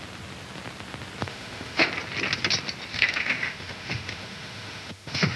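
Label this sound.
crash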